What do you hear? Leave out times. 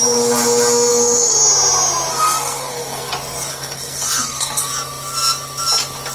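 Table saw running with a steady motor hum.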